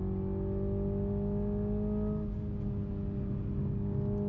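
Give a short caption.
Toyota Supra 2.0's turbocharged inline-four heard from inside the cabin while driving, its note rising slowly and steadily under throttle.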